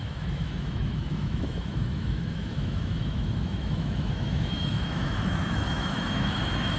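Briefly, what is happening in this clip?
Jet engines of Blue Angels F/A-18 Hornets running as the jets taxi.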